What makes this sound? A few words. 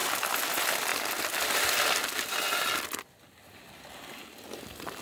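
sugar crystals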